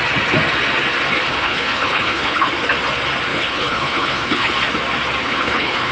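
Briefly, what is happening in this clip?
Fish frying in hot oil in a lidded pan: a steady sizzle with a few scattered crackles and pops.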